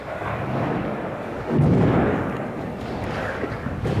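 BMX bike on a skatepark ramp: a single thud a little under two seconds in as the bike comes back down the ramp, dying away over about a second, with the low rumble of the tyres rolling backwards across the floor.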